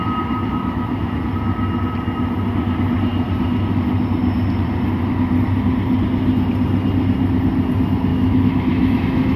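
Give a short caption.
Diesel locomotives of an approaching freight train heard at a distance: a low, steady rumble with a faint hum that slowly grows louder.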